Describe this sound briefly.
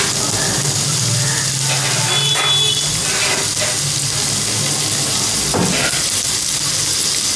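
Sliced onions and curry leaves sizzling in oil in a stainless steel kadai as they fry toward light golden, with a spatula knocking and scraping against the pan now and then as they are stirred.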